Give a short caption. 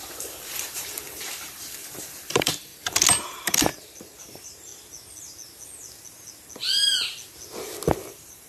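Beeman 1336 air rifle firing.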